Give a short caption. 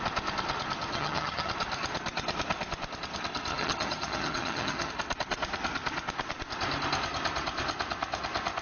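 Small single-cylinder diesel engine of a concrete mixer running steadily, with a fast, even firing beat.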